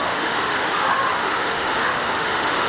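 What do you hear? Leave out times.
Heavy downpour of rain pelting the road and tiled pavement, a steady dense hiss.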